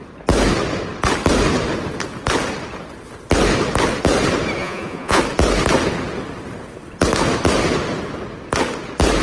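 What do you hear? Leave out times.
A Bonfireworks Great Strobe 25-shot, 30 mm consumer firework battery firing.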